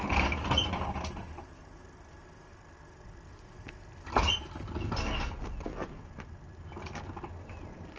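Engine crane on caster wheels being pushed over a concrete floor with a cut-off chassis section hanging from it: the casters rumble and the steel frame, chain and load rattle and creak in three spells, with a sharp knock about four seconds in.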